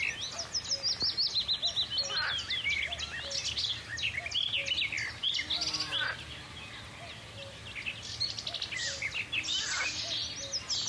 Soundscapes > Nature
sound was recorded in a very quiet place in the middle of a nature reserve